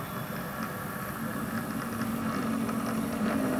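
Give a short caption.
Model diesel shunter running along OO gauge track, its diesel engine sound from a DCC sound decoder carrying a steady low note with wheel and motor noise. It grows louder as the loco comes closer.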